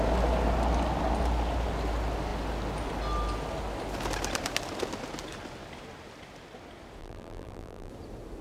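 Pigeons cooing over city ambience. A low rumble fills the first half, a quick run of clicks comes about four seconds in, and the rest is quieter.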